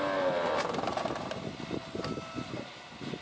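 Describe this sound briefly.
Yardworks electric log splitter's motor and hydraulic pump running with a steady whine.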